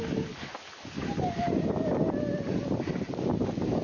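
Quick footsteps on a wet dirt path, with the rustle of a waterproof robe and wind on the microphone, a dense irregular patter. A short wavering voice tone, like a hum or drawn-out call, sounds about a second in.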